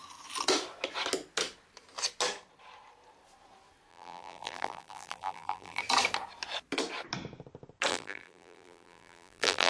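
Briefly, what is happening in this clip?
Fingerboard being ridden over plywood ramps.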